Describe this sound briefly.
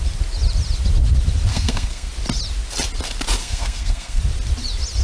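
Footsteps on hard-packed, slippery snow, over a loud, uneven low rumble of wind on the microphone. A few faint, high bird chirps come through now and then.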